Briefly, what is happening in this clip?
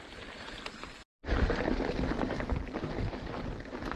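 Mountain bike riding over a dry dirt and leaf-litter trail, heard from a camera on the bike or rider: tyres crunching and crackling over the ground, with rattles and knocks from the bike and wind rumbling on the microphone.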